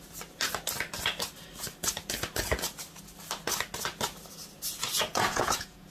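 A deck of divination cards being shuffled by hand: irregular soft slaps and riffles, with a louder flurry near the end.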